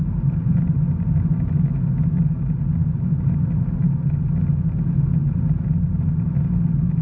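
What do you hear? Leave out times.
Cabin noise inside a Boeing 737-800 rolling out after landing: a steady low rumble from the wheels on the runway and the CFM56-7B engines, with faint steady whining tones above it.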